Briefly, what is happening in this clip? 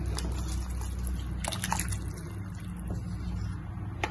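Wooden spoon stirring rice, vegetables and hot water in an aluminium pressure cooker: liquid sloshing, with a few short scrapes and knocks of the spoon against the pot.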